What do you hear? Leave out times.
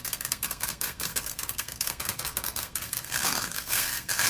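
Rhinestone-covered special-effects mask being peeled off the head by hand: a dense, rapid crackling and rubbing of adhesive and stones.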